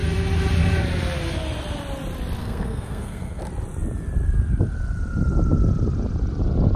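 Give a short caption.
SAB Goblin 500 Sport electric RC helicopter in flight: the whine of its rotors and motor slides down and back up in pitch again and again as it passes and turns, with a low rumble underneath.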